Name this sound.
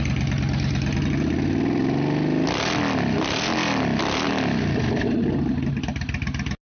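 motorcycle engine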